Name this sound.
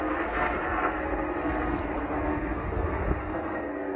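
race car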